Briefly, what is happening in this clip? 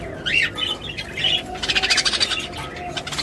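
Budgerigars chattering in a cage: many short, high chirps and warbles, overlapping one another, with wings fluttering.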